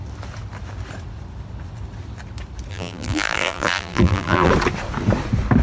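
Handling noises as a person climbs into a car's driver's seat: after a few quiet seconds, a run of irregular clicks, rustles and knocks.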